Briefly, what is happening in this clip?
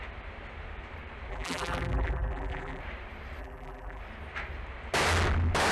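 Three 9mm pistol shots echoing in an indoor range.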